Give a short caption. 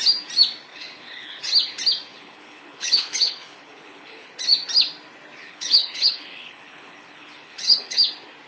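Male konin (sunbird) calling.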